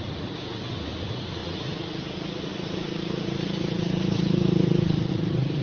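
Motor vehicle engine hum that swells to a peak about two-thirds of the way through and then fades, over a steady rushing rumble.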